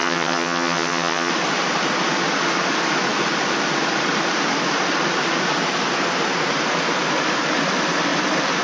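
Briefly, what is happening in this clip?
Steady rush of a small brook waterfall spilling over rock into a pool.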